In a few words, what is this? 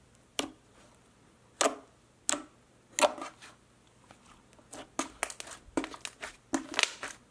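slime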